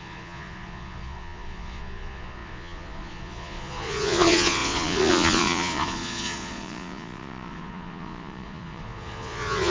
moto grand prix free practice two ... Maggotts ... Silverstone ... open lavalier mics on T bar strapped to sandwich box on collapsible chair ... windy grey afternoon ...